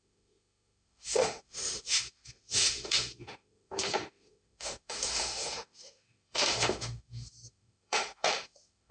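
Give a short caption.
Clicks and knocks of metal tools, wires and a socket extension being handled and set down on a table.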